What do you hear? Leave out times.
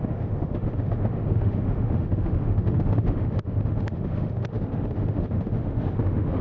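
Low, steady roar of a four-engined Boeing 747-400 jet climbing out after takeoff, mixed with wind buffeting the microphone.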